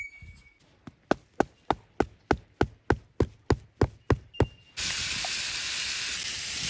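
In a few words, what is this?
knocking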